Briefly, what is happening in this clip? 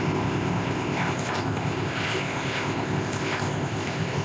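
Spiced cauliflower and potato curry sizzling in a kadai over a gas flame on medium-to-high heat, over a constant low hum, with a spatula scraping through the pan a few times.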